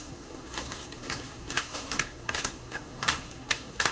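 Clam shells clicking and clattering against each other in a pan as a spoon pushes them around, a run of irregular sharp clicks a couple of times a second.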